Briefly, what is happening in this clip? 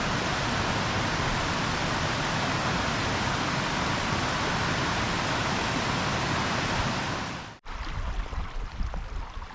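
Mountain beck cascading over rocks.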